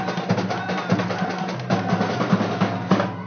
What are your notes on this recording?
Traditional instruments (qraqeb, drums, trumpets), voices. Tech Note : Sony PCM-D100 internal microphones, wide position.